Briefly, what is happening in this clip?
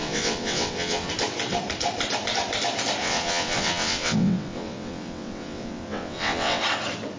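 Knife chopping beef and fat-tail fat on a wooden cutting board, a fast continuous run of strokes with short pauses.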